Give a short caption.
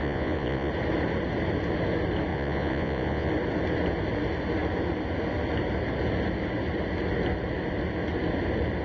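Steady rush of rain and road noise heard from inside a car in a heavy thunderstorm, with no thunderclap standing out.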